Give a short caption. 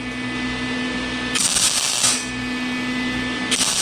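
Wire-feed welder arcing on a car's side panel in separate bursts.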